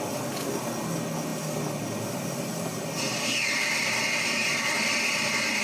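WABECO lathe running, then the tool starts cutting the acetal (POM) rod a little over halfway through, adding a louder steady hiss as a continuous stringy plastic chip peels off.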